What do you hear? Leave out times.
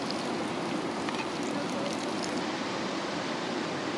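Heavy rain falling steadily, a dense hiss with scattered individual drops ticking through it.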